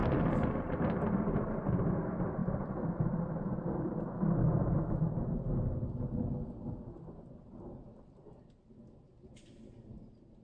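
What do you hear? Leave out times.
A clap of thunder.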